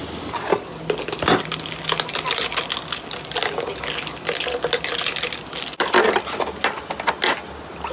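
Water poured from a bottle over ice in a glass, with a faint fizz, then ice cubes clinking against the glass as the drink is stirred. The loudest is one sharp clink about a second in, followed by many small clicks.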